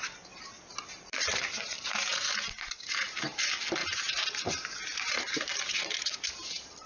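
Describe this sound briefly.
Scissors cutting through a sheet of clear peel-and-stick laminate film: a dense crackle and rustle of stiff plastic.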